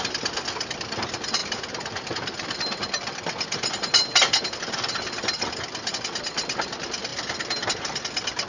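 Philadelphia Toboggan wooden roller coaster train (Thunderhawk) being hauled up its chain lift hill: a rapid, even clacking of the lift chain and anti-rollback dogs, with one louder clunk about halfway through.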